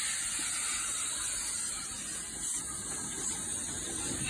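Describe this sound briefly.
Model Midland 4F steam locomotive's onboard sound playing a steam hiss.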